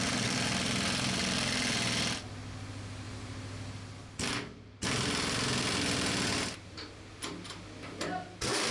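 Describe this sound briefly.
Pneumatic impact wrench hammering nuts tight on the bolts that hold a Grant tank's suspension bogie housing to the hull. It runs in four bursts.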